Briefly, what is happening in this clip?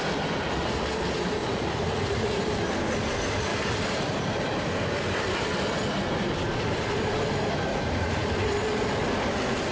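Freight cars of a Union Pacific mixed freight train rolling past close by: a steady, loud rumble and clatter of steel wheels on the rails, with a steady whine held underneath.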